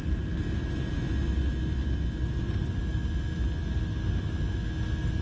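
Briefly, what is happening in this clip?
Boeing 737-700's CFM56-7B turbofans at takeoff thrust, heard from inside the cabin during the takeoff roll and lift-off.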